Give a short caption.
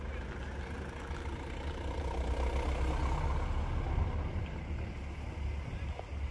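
A vehicle engine running close by under a steady low rumble.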